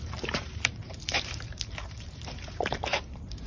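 Lemon juice squirted from a plastic squeeze bottle in a thin stream, splashing onto dry, mortar-hazed brick, with faint scattered crackles.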